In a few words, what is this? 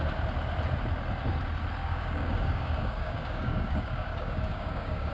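vehicle engine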